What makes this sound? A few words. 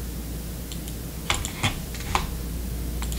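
computer clicks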